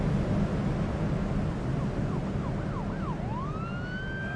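Emergency vehicle siren over a steady rumble of traffic: faint quick yelping sweeps start about halfway through, then a wail rises near the end and holds on a high note.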